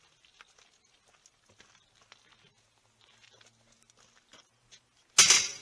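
Footsteps crunching on gravel, a light scatter of small clicks, then one sudden loud knock about five seconds in that dies away within half a second.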